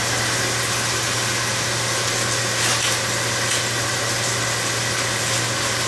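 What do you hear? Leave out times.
Steady low mechanical hum of a running machine.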